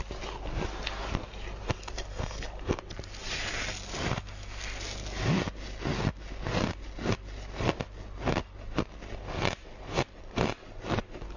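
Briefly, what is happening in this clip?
Coarse refrozen shaved ice crunching and crackling as hands dig and squeeze through it and it is bitten, in dense irregular crackles throughout.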